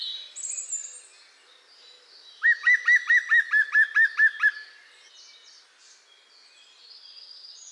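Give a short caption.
Many birds chirping and twittering in a busy chorus.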